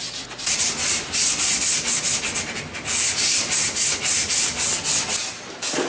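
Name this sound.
rubbing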